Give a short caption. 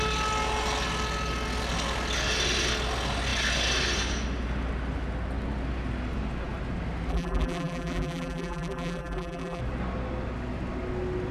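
Busy city street ambience.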